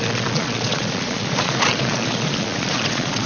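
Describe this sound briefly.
Heavy rain falling, a faint steady hiss broken by scattered sharp drop ticks.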